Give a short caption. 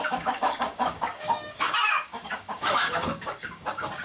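A flock of young chickens clucking and calling almost without pause, many overlapping calls.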